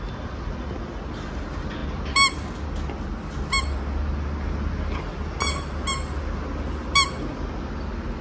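Squeaker inside a green rubber bone toy squeaking five times in short, high single-pitch squeaks as a Labrador chews it, the squeaks irregularly spaced, two of them close together.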